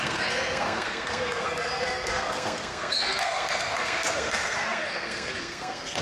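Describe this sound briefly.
Basketball bouncing on a hardwood gym floor.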